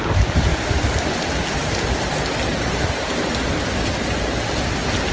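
Torrential rain of a hurricane's back eyewall pouring in a steady heavy hiss, with gusting wind rumbling on the microphone, strongest about half a second in. A few sharp ticks of drops or debris hitting nearby.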